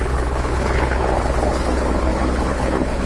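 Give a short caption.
Helicopter running close by: a steady low drone of rotor and turbine.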